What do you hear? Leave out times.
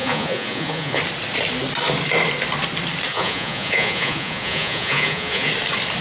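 Small whole crabs frying in hot oil in a pan with a steady sizzle.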